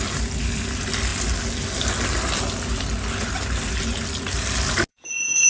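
Water running and splashing into a stainless-steel pot in a sink as vegetables in a plastic tray are rinsed; a steady splashing that cuts off suddenly about five seconds in.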